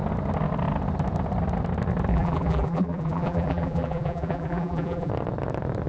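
Atlas V 511 rocket in powered ascent, its RD-180 main engine and solid rocket booster making a steady low rumble with crackling.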